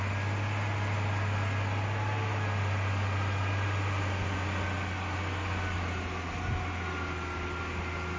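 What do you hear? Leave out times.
Engine of a modified log truck running under way.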